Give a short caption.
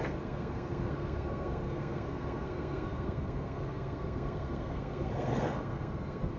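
Steady running noise of a vehicle travelling along a highway, engine and road noise together, with a few brief louder noises along the way.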